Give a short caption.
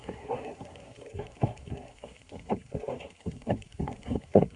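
Butter slime being squeezed and stretched in the hands, making irregular wet clicks and pops.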